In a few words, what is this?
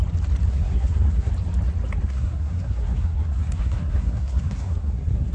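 water waves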